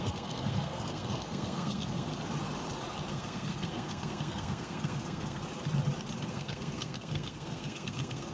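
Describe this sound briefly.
Ride-on miniature railway train running along its track, heard from on board: a steady running noise with a few sharp clicks from the wheels on the rails.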